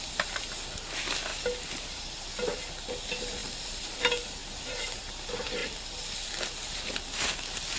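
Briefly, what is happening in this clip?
Food sizzling faintly on a grate over a campfire, a steady hiss with occasional sharp clicks of metal tongs.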